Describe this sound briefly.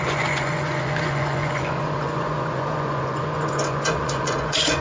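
Homemade induction annealing machine running with a steady hum while freshly annealed brass rifle cases drop out of the coil and clink against a steel pan.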